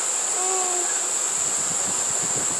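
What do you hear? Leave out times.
A steady high-pitched insect chorus.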